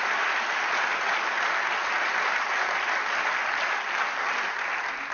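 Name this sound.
applause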